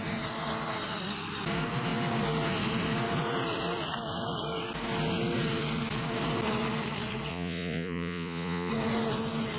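Honda walk-behind petrol lawn mower running at a steady speed while mowing long, dry grass, its engine hum rising and dipping slightly with the load.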